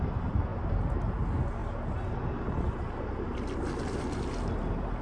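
Steady low rumble of road traffic from the bridge, with a faint splash about four seconds in as the cast lure hits the water.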